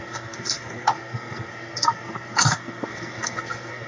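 Small metal clicks and taps as a screwdriver and fingers work the clutch cog in the drive wheel hub of a Milwaukee portable band saw: about five scattered clicks, the loudest a little past halfway.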